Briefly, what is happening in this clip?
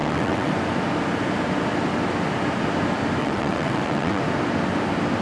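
Steady rushing of air in a paint spray booth while a toy horse is spray-painted.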